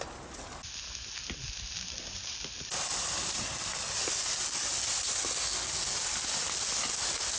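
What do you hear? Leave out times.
Sliced onions sizzling in a frying pan over a small wood-burning box stove, with a wooden spatula scraping as they are stirred and the fire crackling.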